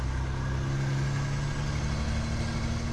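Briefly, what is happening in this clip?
Semi-trailer truck's diesel engine pulling up a grade under load, heard inside the cab. The engine note climbs.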